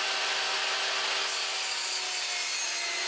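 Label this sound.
table saw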